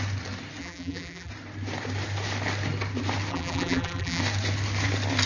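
Black plastic bubble-wrap packaging crinkling and crackling as hands unwrap it, over a steady low hum.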